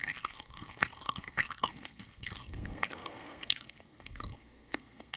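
Close-miked chewing of a soft, chewy dried-date sweet, with sticky wet mouth clicks and small crunches. It is busiest in the first half and grows fainter toward the end.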